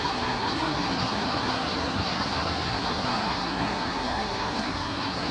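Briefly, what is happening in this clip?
Steady road traffic on a busy multi-lane city road.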